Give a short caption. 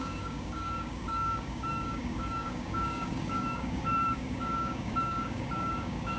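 Heavy truck diesel engine running with a steady low rumble.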